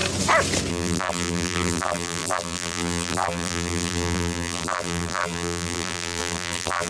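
A dog barking: about ten short, sharp barks, often two close together, over a steady low hum.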